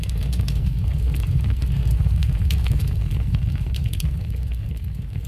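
A deep, steady rumble with scattered crackles, fading out near the end.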